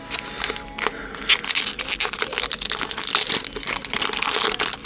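Wrapper of a 2010 Topps baseball card pack being torn open and crinkled: an irregular run of crackles and tears.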